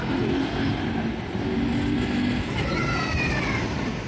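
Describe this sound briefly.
Indistinct distant voices over a steady low outdoor rumble.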